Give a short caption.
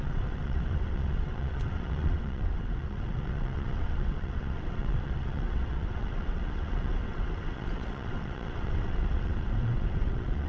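Car driving on a snow-packed road, heard from inside: a steady low rumble of engine and tyres.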